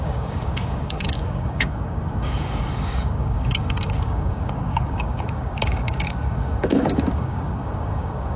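Aerosol spray-paint can hissing in one short burst of just under a second, painting the rim of a golf hole white through a cup template. Scattered small clicks and rattles come before and after it, and a single dull thump sounds about six and a half seconds in.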